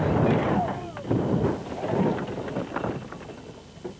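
Stunt car leaving the road and landing hard on dirt: a loud rush of gravel and dust, then several sharp thuds and rattles about a second in and after, dying away near the end.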